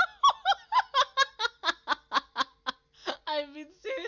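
A woman laughing hard: a rapid run of about fifteen short 'ha' pulses, roughly five a second, ending in a longer drawn-out voiced sound near the end.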